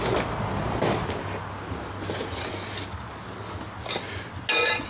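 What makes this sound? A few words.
lump charcoal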